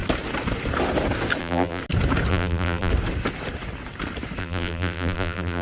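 Mountain bike, a Specialized Stumpjumper EVO, ridden down a rough, rocky trail: the tyres rumble over dirt and rock while the bike clatters with many sharp knocks.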